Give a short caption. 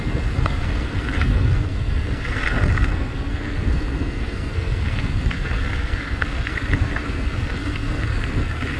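Wind buffeting the camera microphone and tyre rumble as a mountain bike descends a trail at speed; steady, loud and without a break.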